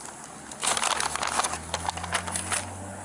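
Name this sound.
paper envelope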